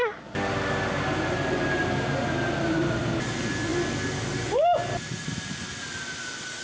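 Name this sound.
human voice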